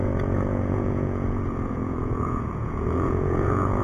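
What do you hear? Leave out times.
Dirt bike engine running off-road, its revs rising and falling.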